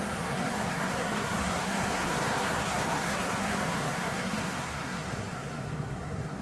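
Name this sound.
diesel generator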